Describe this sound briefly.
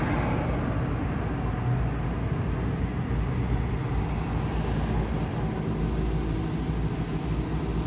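A car's engine and tyre noise heard from inside the cabin while driving at a steady speed: an even, continuous low drone.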